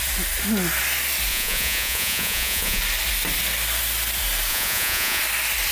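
Thinly sliced pork sizzling in a hot cast iron pan on medium-high heat while a spatula stirs it, with a few sharp taps and scrapes of the spatula against the pan.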